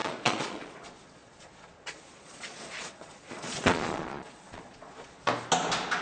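Items being moved and set down inside a metal storage unit: a series of knocks, thuds and scrapes, the sharpest about three and a half seconds in, with others about half a second in and about five and a half seconds in.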